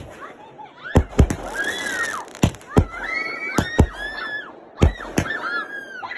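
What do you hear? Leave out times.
Consumer aerial firework shells bursting in quick succession, about a dozen sharp bangs with some crackle. Between the bangs come high shrieks and whoops from excited onlookers that rise and fall.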